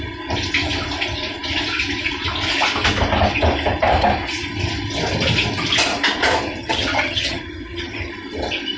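Kitchen tap running into the sink from about half a second in, with knocks and clatter of things being handled and rinsed under the water; the loudest knocks come a little under halfway.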